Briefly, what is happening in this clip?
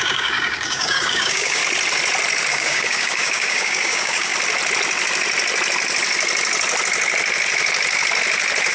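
Small model engine running with a rapid, even chugging as it drives belt-driven water pumps.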